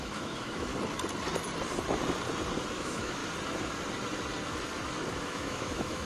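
Motor vehicle driving along a street: steady engine and road noise with no breaks.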